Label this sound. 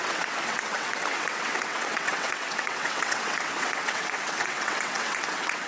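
crowd applause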